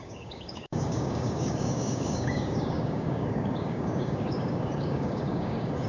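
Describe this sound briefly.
Songbirds chirping and calling in short scattered notes over a steady background hiss.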